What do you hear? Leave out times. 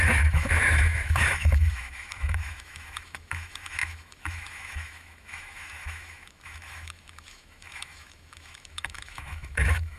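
Snow pusher shovel blade scraping along a concrete sidewalk as it pushes snow, heard through a camera fixed to the shovel's shaft.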